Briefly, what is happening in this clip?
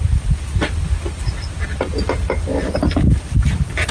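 Gloved hand twisting and working a Honda Dio scooter's carburetor loose among its rubber hoses.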